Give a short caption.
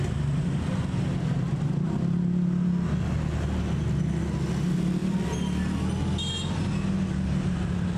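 Steady low rumble of motor vehicle engines, as in road traffic at a level crossing.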